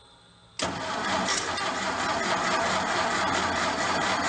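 Carbureted four-cylinder engine of an old portable air compressor cranking and starting with its choke partly opened. The sound comes in suddenly about half a second in and runs on loudly and steadily.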